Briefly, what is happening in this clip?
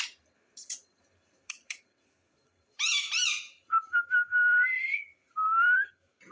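Indian ringneck parrot whistling.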